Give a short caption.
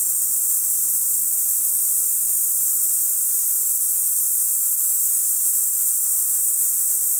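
A roost of insectivorous bats in a cave: a very constant, dense mass of high-pitched calls and fluttering wings.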